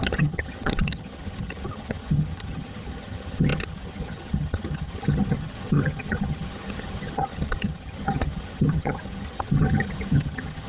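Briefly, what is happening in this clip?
Muffled underwater sound picked up through a camera housing just below the sea surface: a steady wash of moving water broken by scattered clicks and soft knocks at irregular intervals.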